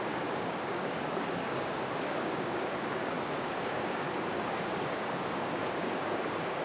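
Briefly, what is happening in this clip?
Steady rushing of shallow water running over rocks.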